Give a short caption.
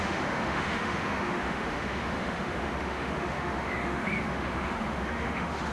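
A vehicle passes close by.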